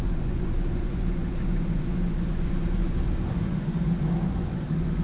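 Off-road 4x4's engine idling steadily at low revs, a constant hum over a low rumble that eases slightly a few seconds in.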